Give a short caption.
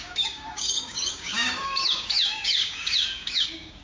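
Parrots squawking and calling in a busy aviary, many short high calls overlapping.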